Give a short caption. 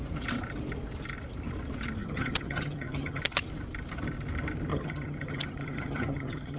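Car driving slowly over a broken, potholed road, heard from inside the cabin: a steady low rumble of tyres and engine, with frequent short clicks and rattles as the car jolts over the rough surface.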